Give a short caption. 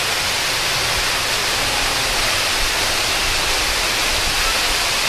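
Steady rush of falling water from an artificial show-scene waterfall.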